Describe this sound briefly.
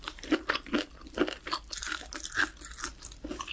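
Close-miked bites and chewing of a cheese-powder-coated fried chicken drumstick, its crisp crust crunching in a dense run of crackles throughout.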